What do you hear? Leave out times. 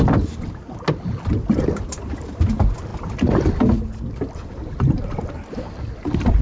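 Waves slapping irregularly against the hull of a small boat drifting on choppy sea, with wind buffeting the microphone.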